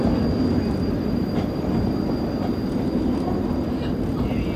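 Passenger car of the narrow-gauge Cedar Point and Lake Erie Railroad rolling along the track: a steady rumble of wheels on rails, with a few faint clicks.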